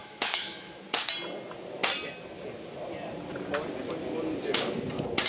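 Five pistol shots fired at steel plate targets, unevenly spaced over about five seconds, several hits leaving the steel plate ringing with a bright metallic ring after the shot.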